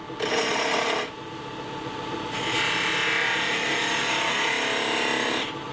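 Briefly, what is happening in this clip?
A half-inch spindle gouge cutting a wooden bottle-stopper blank spinning on a lathe, a rasping cut.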